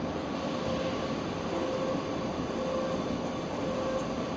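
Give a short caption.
Car assembly plant machinery: a steady mechanical hum with a constant tone, broken by a few sharp metallic clanks.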